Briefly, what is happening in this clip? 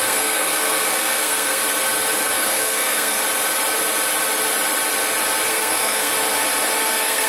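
CNC lathe turning a brass part dry, without coolant: a steady cutting hiss over a machine whine held at several fixed pitches.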